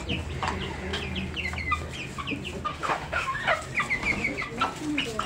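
Young chicks chirping as they feed: many short, high peeps that fall in pitch, scattered throughout, faint.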